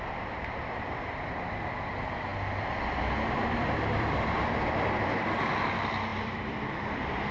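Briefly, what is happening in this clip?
Street traffic noise heard from a slow-moving bicycle in a narrow, congested city street.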